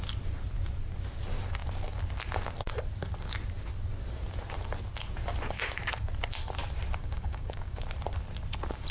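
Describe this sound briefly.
Close-miked eating of a soft cream mousse cake: irregular small mouth clicks and chewing sounds, with a metal spoon against its plastic box, over a steady low hum.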